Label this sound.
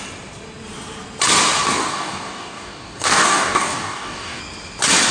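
badminton racket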